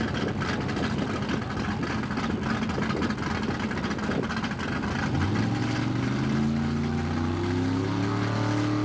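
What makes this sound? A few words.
drag car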